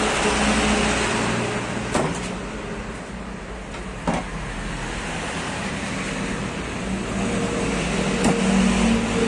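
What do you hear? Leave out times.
Cleaver chopping through a tuna on a wooden log block.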